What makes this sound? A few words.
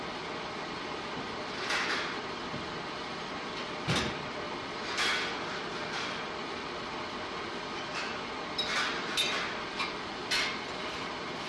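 factory machinery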